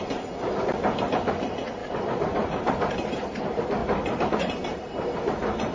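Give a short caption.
Container freight train crossing a steel girder bridge: a steady loud rumble with a dense clatter of wheels over the rails, starting suddenly as the locomotive comes onto the bridge.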